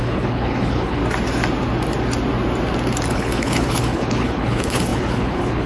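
A person biting into and chewing a burger close to the microphone: faint wet mouth clicks and paper-wrapper rustles, over a steady low hum.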